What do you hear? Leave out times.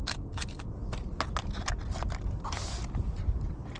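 Low wind rumble on the microphone.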